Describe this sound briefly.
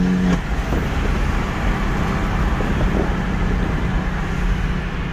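Lexus IS F's V8 exhaust heard from a car following it, running at a steady drone over road and wind noise.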